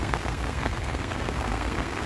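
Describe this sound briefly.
Steady rain falling, a constant hiss of drops with a low rumble underneath.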